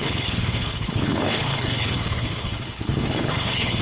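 Royal Enfield Bullet's old cast-iron single-cylinder engine running loudly and being revved, its carburettor freshly tuned with the mixture screw set to 1¼ turns out.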